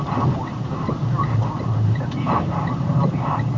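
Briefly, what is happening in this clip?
Box truck heard from inside the cab while driving slowly on a wet road: a steady low engine hum with scattered light ticks.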